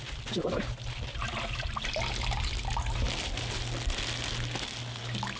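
Water trickling and splashing back into a stainless steel bowl as wet cotton sweatpants are squeezed out by gloved hands, with wet fabric and plastic crinkling throughout.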